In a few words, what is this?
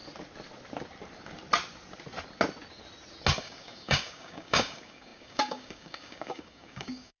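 knocks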